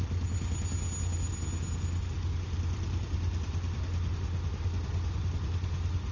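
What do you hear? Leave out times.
Diesel engines of parked track-maintenance machines idling: a steady low drone that does not change.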